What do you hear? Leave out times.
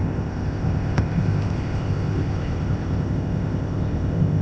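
Steady low mechanical hum, like distant engines running, broken by a few sharp clicks.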